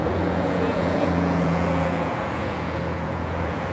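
Street traffic: a motor vehicle's engine hums steadily and low over road noise. It is loudest a second or two in and fades out near the end.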